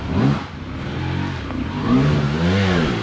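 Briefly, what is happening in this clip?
Dirt bike engine revving in repeated blips.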